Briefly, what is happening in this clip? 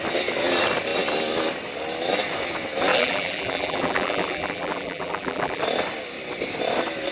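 Dirt bike engine riding hard, its pitch rising and falling again and again with throttle and gear changes, over knocks and rattles from the bike.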